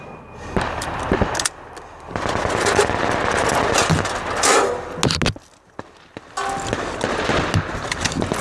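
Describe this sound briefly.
MK-48 7.62 mm belt-fed machine gun firing short bursts of automatic fire.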